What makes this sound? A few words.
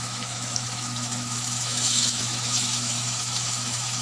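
frying meat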